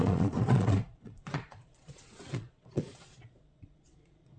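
Scissors cutting and ripping through plastic wrap on a cardboard parcel: a crackling rip of about a second, then a few shorter crinkles and snips.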